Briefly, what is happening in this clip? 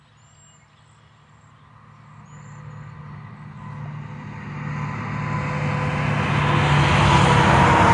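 A semi-truck (tractor-trailer) approaches and passes on the highway.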